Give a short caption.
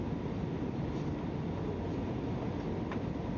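Airbus A320 cabin noise on descent: a steady, loud low rumble of engines and airflow, with a steady engine hum and a faint higher whine that slowly falls in pitch.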